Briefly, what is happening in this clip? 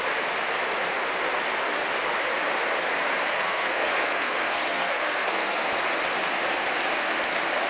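River in flash flood after a thunderstorm.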